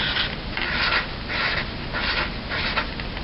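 Felt-tip marker drawing small swirls on paper: a faint, scratchy squeak with each short stroke, about one every half second.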